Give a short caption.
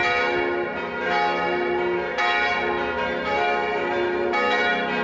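Four church bells tuned to C, B-flat, A-flat and F ringing together in a full peal, their strokes overlapping in a continuous, steady stream of pealing tones.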